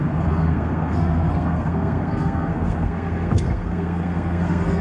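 Steady cabin noise of a car driving at an even speed: a constant low engine hum under the rush of tyres on the road. A single short click sounds about three and a half seconds in.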